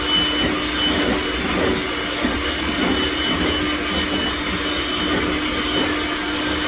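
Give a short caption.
Electric mixer running steadily, beating egg whites to a meringue while hot sugar syrup is slowly drizzled in. The motor gives an even whir with a constant hum.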